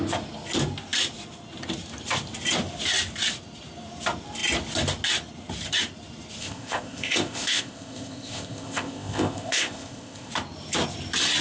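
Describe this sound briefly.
Mason's steel trowel scraping cement mortar off a concrete floor and flinging it up onto a concrete ceiling.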